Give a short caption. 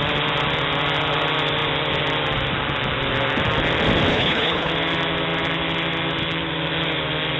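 Ideafly I-Fly4 quadcopter's motors and propellers humming steadily in flight, heard through its onboard camera's microphone.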